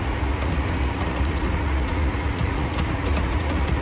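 Typing on a computer keyboard: quick, uneven runs of key clicks with short pauses between, over a steady low hum.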